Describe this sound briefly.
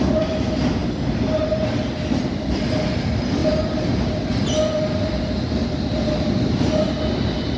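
London Underground S Stock train running into the platform and slowing.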